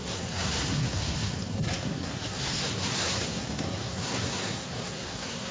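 Strong gusting wind and rain hitting a small camping tent, heard from inside: the nylon walls shake and flap as gusts push them in, with rain lashing the fabric and wind rumbling on the microphone.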